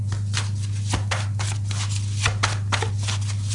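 Tarot cards being shuffled by hand: a quick, irregular run of short card snaps and flicks, over a steady low hum.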